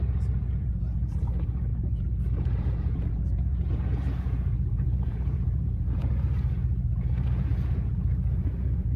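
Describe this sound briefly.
Tour boat's engine running with a steady low hum, with passengers' voices chattering over it.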